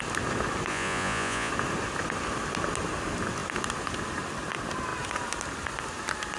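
Raindrops tapping irregularly on the camera housing, over a faint steady hiss; the taps come closer together near the end.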